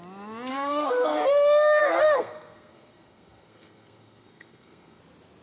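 A single loud howl: one voice glides upward in pitch for about a second, breaks into a higher held note, then falls away and stops about two seconds in.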